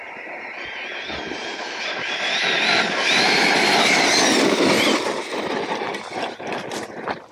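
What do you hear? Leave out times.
Brushless electric RC monster truck (6S Arrma Kraton) speeding in.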